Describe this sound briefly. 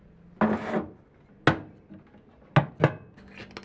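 Kitchen handling sounds.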